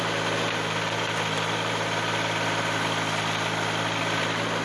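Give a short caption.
Compact tractor's engine running steadily while its hydraulic backhoe digs dirt around a tree stump.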